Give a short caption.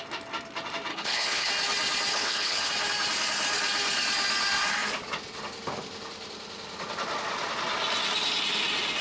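Steam-engine-driven circular sawmill running.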